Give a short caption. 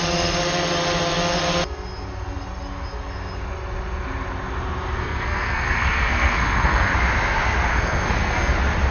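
DJI Phantom quadcopter drone hovering and coming in close, its propeller buzz growing louder.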